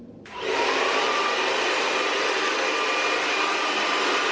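Hand-held hair dryer switched on about half a second in, then running steadily: an even rush of blown air with a faint motor whine.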